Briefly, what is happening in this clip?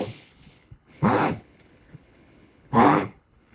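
A small dog coughing.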